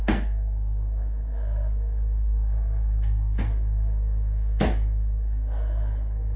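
A few sharp taps of hands and feet landing on an exercise mat over tiles during squat-to-plank moves, irregularly spaced, two louder than the rest, over a steady low rumble.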